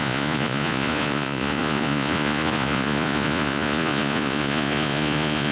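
Steady rushing road and wind noise of a moving vehicle, with no engine note or other event standing out.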